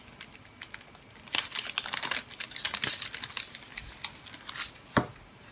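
Paper and clear plastic stationery rustling and crinkling in short, irregular bursts as it is handled, with one sharp tap near the end.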